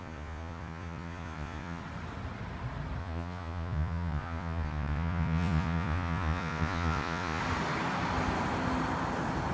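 A motor vehicle's engine running close by, growing louder from about three and a half seconds in, over a steady wash of road traffic noise.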